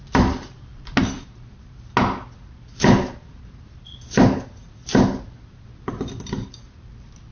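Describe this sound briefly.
Cleaver chopping bok choy and fried tofu on a wooden cutting board.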